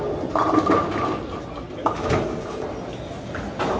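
Bowling alley noise: balls rolling down the lanes and pins being struck, with a few sharp knocks about two seconds in and again near the end.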